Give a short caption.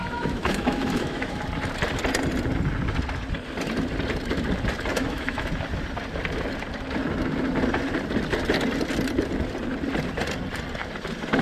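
Mountain bike rolling down a dirt flow trail: the tyres run steadily over the dirt and loose gravel, and the bike rattles.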